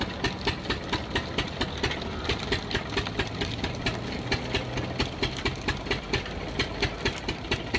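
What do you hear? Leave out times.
A single-cylinder stationary diesel engine running steadily and driving a sugarcane crusher.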